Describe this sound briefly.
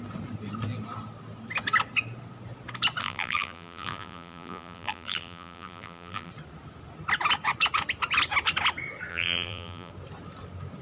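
Bulbuls calling: short bursts of rapid chattering notes.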